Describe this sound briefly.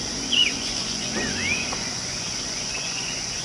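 Outdoor hillside ambience.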